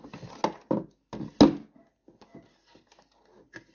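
Handling noise as a battery pack and its wire connector are lifted out of a plastic RC boat hull: rustling and small clicks, with one sharp plastic knock about one and a half seconds in, then only faint ticks.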